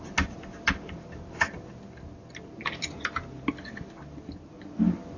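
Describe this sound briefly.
Light clicks and taps of a plastic USB hub and 3M Dual Lock fastener strips being handled and set on a robot-car platform.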